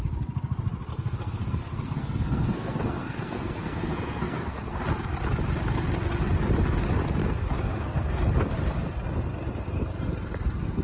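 Motorcycle running while being ridden along a lane, heard from the rider's seat, with a loud, uneven rumble throughout.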